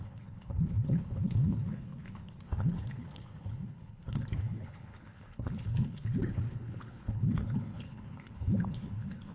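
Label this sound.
underwater water noise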